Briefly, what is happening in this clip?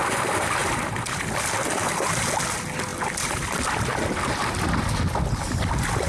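Water splashing.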